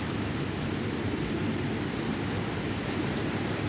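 Steady, even background hiss with no distinct events: the ambient noise floor of the scene's soundtrack.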